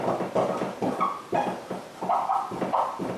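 Dry-erase marker writing on a whiteboard: a string of short, irregular strokes and squeaks as the words are written out.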